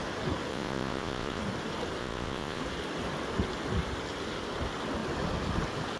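Shallow rocky stream rushing steadily over stones, with a few soft low thumps; the sound cuts off suddenly near the end.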